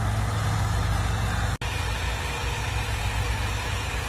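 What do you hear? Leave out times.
Handheld electric heat gun running, its fan blowing a steady rush of air with a low motor hum.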